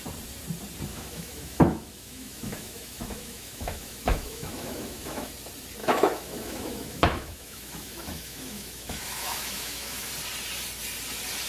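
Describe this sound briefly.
Ground meat sizzling and being stirred and broken up with a spatula in a nonstick frying pan on an electric stovetop.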